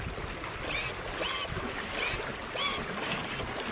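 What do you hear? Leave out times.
Water rushing and splashing in the wake behind a small sailboat's stern.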